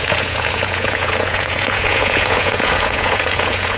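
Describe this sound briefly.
Onions and oil frying in a hot cast-iron cauldron over a wood fire: a steady sizzle with scattered crackles and pops.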